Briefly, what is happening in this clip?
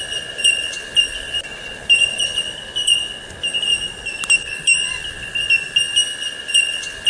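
Steady high-pitched chirring drone of insects.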